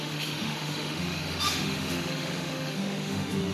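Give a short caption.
Scania coach's diesel engine running as the bus pulls away, over a steady low hum.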